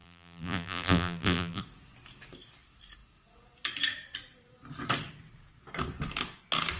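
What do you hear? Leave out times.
Manual button-badge press being worked by hand: a string of separate clicks and clunks as badge parts are set into the die, the die base is swivelled and the lever is pulled down to press the badge.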